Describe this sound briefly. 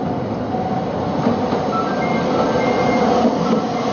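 Toei 8900 series tram running past close by on street track: steady wheel-on-rail and running noise growing louder as it approaches.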